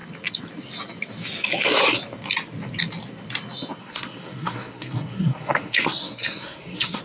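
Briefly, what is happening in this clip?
Close-miked mouth sounds of a person eating rice and fish curry by hand.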